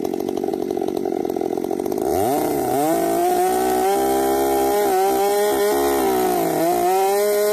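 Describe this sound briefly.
Gas chainsaw cutting with its bar bored through a tree trunk for a T-hinge felling cut.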